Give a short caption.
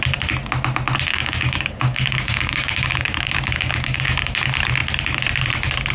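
Fast, continuous typing on a QK65 gasket-mounted custom mechanical keyboard with lubed and filmed Banana Split linear switches, an FR4 plate, case foam and GMK keycaps.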